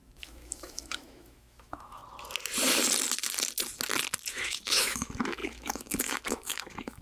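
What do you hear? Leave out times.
Close-miked crunching and chewing of steamed female blue crab: shell and legs cracked and bitten, with wet chewing.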